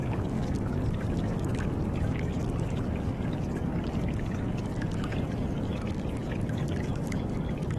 Soundscapes > Nature
flood tide 2 - baywood - 12.25
The sound of a stream formed when the tide rises enough to break over the small hill between the marsh plants and the sand, filling up a temporary pond.
beach, field-recording, stream, water